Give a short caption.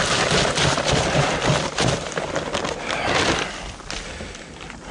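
Dry cement mix poured from a paper bag into a water-filled plastic snap jacket around a piling: a continuous rushing hiss.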